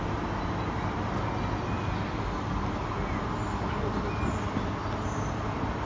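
Steady low rumble of distant road traffic, with a few faint, short high chirps.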